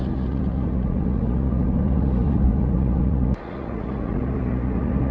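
Steady low engine and road hum heard from inside a moving car's cabin. It drops out suddenly about three and a half seconds in and swells back up, with a small tick just before.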